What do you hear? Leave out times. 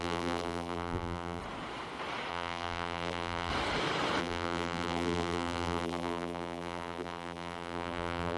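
Sea waves breaking on rocks and washing over a pebble beach.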